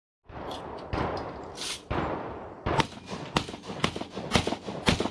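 Shotgun fired in a rapid string of shots, about two a second, starting about half a second in.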